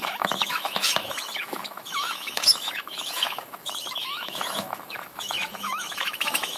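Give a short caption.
A flock of budgerigars pecking and husking seed in a plastic feed dish: a dense, irregular clatter of small beak clicks and seed rustle, mixed with short budgie chirps.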